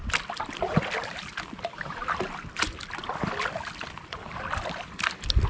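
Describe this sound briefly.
Kayak paddle strokes through calm lake water: the blade dipping and pulling, with a steady patter of drips and small splashes.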